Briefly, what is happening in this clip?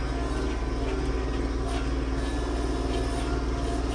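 Yanmar YT235 compact tractor's diesel engine running steadily.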